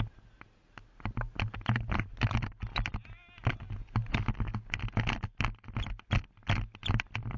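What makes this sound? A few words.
camera handling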